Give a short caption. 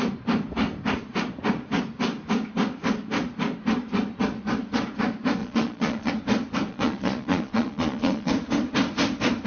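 GWR Manor class 4-6-0 steam locomotive accelerating with a passenger train.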